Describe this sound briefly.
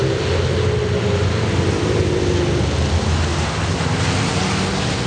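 Sports car engines running at low revs in slow traffic, a deep steady rumble with gentle small rises and falls in revs, over a steady hiss from the wet road.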